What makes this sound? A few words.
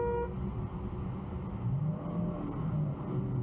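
car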